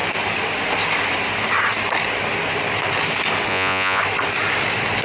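Pages of a photo book being turned and handled: soft paper rustles and small clicks, the sharpest about one and a half seconds in, over a faint steady hum.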